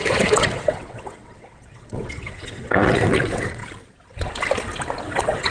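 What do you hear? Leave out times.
Small sea waves washing over wet lava rocks.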